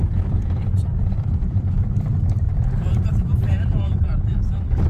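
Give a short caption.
Vehicle driving along a rough dirt road, heard from inside: a steady low rumble of engine and road noise, with people's voices now and then.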